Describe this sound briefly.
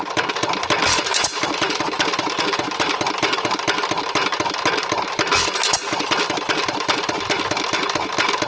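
1 1/2 HP Worthington single-cylinder hit-and-miss gasoline engine running.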